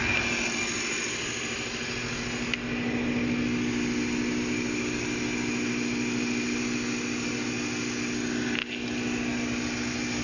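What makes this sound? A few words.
paper machine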